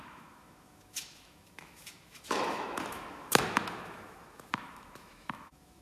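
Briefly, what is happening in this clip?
Tennis ball struck by rackets and bouncing on the court during a rally, each hit ringing out in a long hall echo.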